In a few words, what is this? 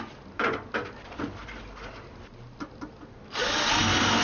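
cordless drill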